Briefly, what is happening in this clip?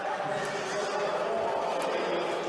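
Roller derby skaters' wheels rolling and thudding on a sport court floor during a jam, under a steady murmur of crowd voices that echo in a large hall.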